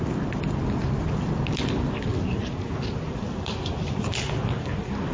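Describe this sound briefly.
A cat chewing and biting on a piece of food.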